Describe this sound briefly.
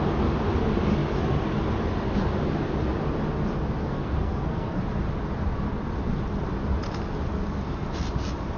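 Downtown street traffic: cars and other vehicles running and passing, a steady wash of engine and tyre noise with a low engine hum underneath.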